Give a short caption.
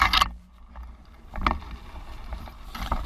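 Live field sound of a person pushing through dense scrub in tactical gear: irregular knocks and clatter of footsteps and gear, two longer stretches of brush rustling against clothing, and a constant low rumble on the microphone.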